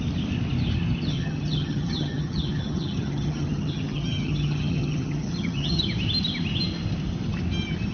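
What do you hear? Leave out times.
Birds chirping in quick runs of high notes, several times over, above a low steady hum and a constant outdoor noise bed.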